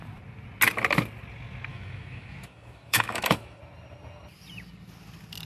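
Two short bursts of rattling clicks, about two seconds apart, from hands handling a plastic-basket bird trap with its cardboard and bamboo-stick parts.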